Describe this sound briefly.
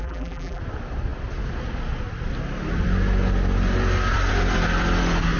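City street traffic.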